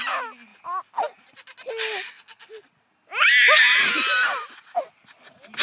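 Baby goat bleating repeatedly in high calls, the longest and loudest about three seconds in.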